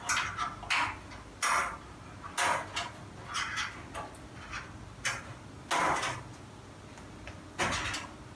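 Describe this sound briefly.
Fingers pressing a new LED backlight strip into place on the sheet-metal backlight tray of a Samsung 60-inch LED TV: a string of irregular clicks and taps.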